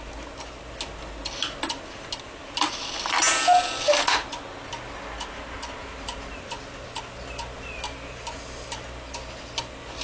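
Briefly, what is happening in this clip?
Vintage HECO Black Forest cuckoo clock calling: a run of about a dozen two-note cuckoo calls, each a higher note falling to a lower one, with the hiss of the bellows.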